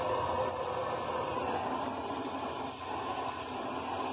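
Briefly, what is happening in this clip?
Brazing torch flame hissing steadily while copper refrigerant pipe is brazed at a replacement compressor.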